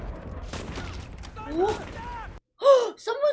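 Battle sounds from a war drama: a low rumble of gunfire and explosions that cuts off abruptly about two and a half seconds in. After a moment of silence, a woman lets out a loud, drawn-out wordless exclamation.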